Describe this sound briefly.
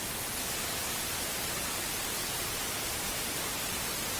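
Steady white noise: an even, unchanging hiss, brightest in the high end, played as a sleep aid for a newborn.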